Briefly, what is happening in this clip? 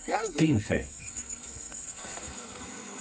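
Steady, high-pitched buzzing of insects.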